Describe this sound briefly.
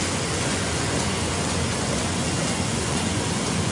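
1988 Komori Lithrone L540LX sheet-fed offset press running, a steady, loud, even machine noise with a low hum underneath.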